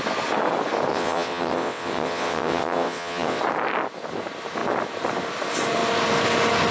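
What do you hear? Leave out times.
Hitachi Zaxis 200 hydraulic excavator working under load with its diesel engine and hydraulics running while loading a dump truck, with repeated clatter of dirt and rocks dropping into the truck's steel bed.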